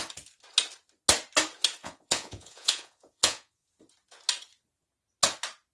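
Nerf Lawbringer dart blaster being primed and fired in quick succession: a run of about a dozen sharp plastic clacks, with a short pause about two-thirds through.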